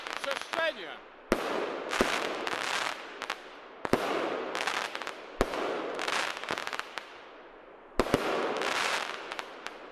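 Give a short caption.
A 13-shot, 25 mm consumer firework cake firing.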